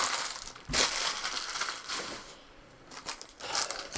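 Foil trading-card pack wrappers being crumpled in the hand: a crinkling rustle, loudest in the first two and a half seconds, trailing off into a few soft taps.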